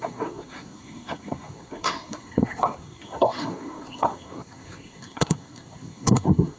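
Small water plops and drips as a mesh keep net is worked at the water's surface: several short, sharp plops, each sliding quickly up in pitch, about half a second to a second apart, with a couple of sharper clicks near the end.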